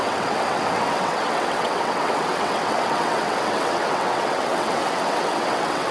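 Steady forest background noise with the continuous drone of insects and faint high steady tones, unchanging throughout.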